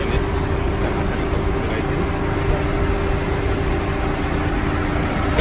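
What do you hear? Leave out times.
A car engine idling, a steady hum under a dense noise of traffic and street.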